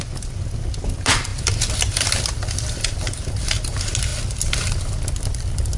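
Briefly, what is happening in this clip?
Wood fire burning in a fireplace: scattered soft crackles and ticks.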